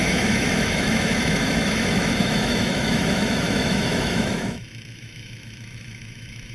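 Hot air balloon propane burner firing in one long blast, cutting off about five seconds in.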